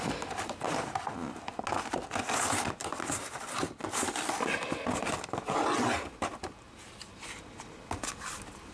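Clear plastic packaging tray crinkling and clicking as a squeeze tube of clay mask is pulled out of it. The handling noise dies down about six and a half seconds in, leaving only an occasional click.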